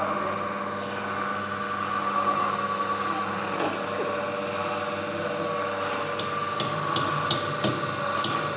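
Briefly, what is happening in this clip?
Small electric motor running steadily at about 1200 rpm, a constant hum with a steady whine.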